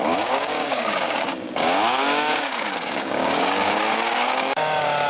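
Brushcutter with a Universal reverser cutting head chewing through dry brush and small branches. The engine speed rises and falls as the head bites in, and the sound breaks off briefly a few times. Near the end the engine settles into a steady high-speed run.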